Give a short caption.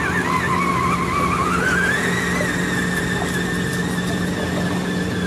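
Electric motor and gear whine of an Axial SCX10 1/10-scale RC rock crawler driving, wavering in pitch.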